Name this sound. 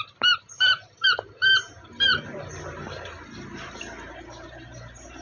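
monkey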